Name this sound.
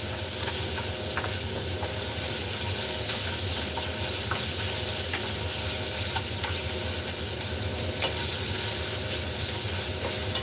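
frying pan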